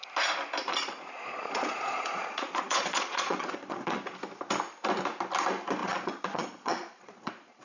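Irregular small metal clicks and clinks as an M8 socket-head bolt and washer are handled and threaded by hand through a steel pannier rack bracket into its mount.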